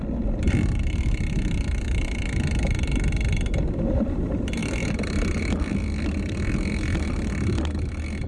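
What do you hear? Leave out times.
Steady wind buffeting on an action camera's microphone, mixed with the rumble of bicycle tyres rolling over rough concrete.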